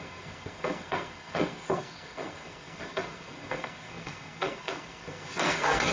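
Light, irregular clicks and taps of a paintless dent repair rod pushing at a hail dent from under a car hood. A sharp click comes at the start, and a louder flurry of knocks comes near the end.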